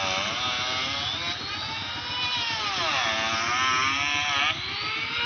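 Two-stroke chainsaw running under load, cutting ulin (Borneo ironwood) timber; its pitch sags and recovers several times as the chain bogs in the cut and frees up again.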